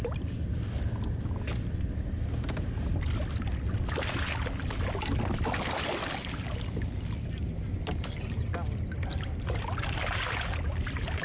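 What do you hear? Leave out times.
Water splashing and lapping against a fishing kayak's hull, over a steady low rumble.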